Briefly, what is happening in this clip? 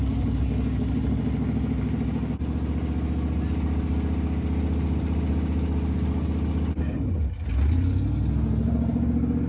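Dirt-track modified race car engine running at a steady, loud rumble.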